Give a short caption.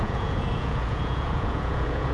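Road traffic noise heard from a moving vehicle: a steady low rumble of engine and tyres, with short vehicle horn toots from the surrounding traffic several times.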